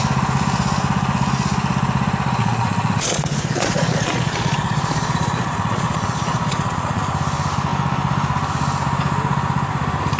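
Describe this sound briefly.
A diesel engine, most likely the bulldozer's, running steadily as a loud drone with a low hum.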